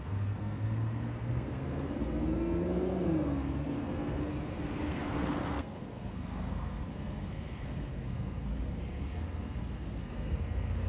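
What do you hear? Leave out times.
Car engines and road traffic on a city street.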